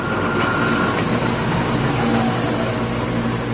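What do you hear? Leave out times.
Milling machine running with a steady hum.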